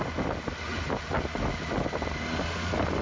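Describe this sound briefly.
Kawasaki Versys 1000's inline-four engine running at low revs at a slow, steady pace, with gusts of wind buffeting the handlebar-mounted microphone.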